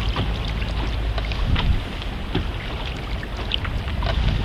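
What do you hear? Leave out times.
Small rowing boat gliding through calm water under oar: water lapping and splashing at the hull, with scattered small splashes and drips over a steady low rumble.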